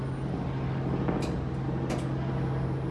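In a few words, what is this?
train engine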